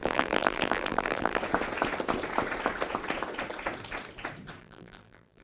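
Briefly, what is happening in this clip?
A small group applauding.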